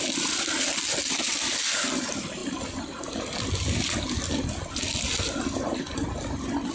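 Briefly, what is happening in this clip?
Knife scraping and peeling the charred skin off a fire-roasted potato, with rustling of dry grass.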